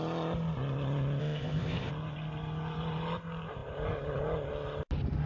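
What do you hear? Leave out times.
Peugeot 207 rally car engine revving hard as it passes and pulls away.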